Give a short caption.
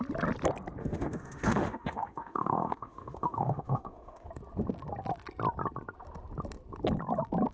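Muffled underwater sound picked up through a waterproof camera housing: water gurgling and sloshing, with irregular knocks and rustles as the camera moves among the rocks, and a few faint steady hums.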